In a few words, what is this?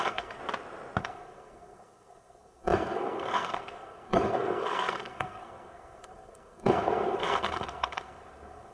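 firework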